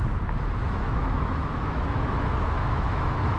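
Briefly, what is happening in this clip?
Steady rumble of a vehicle driving through city street traffic.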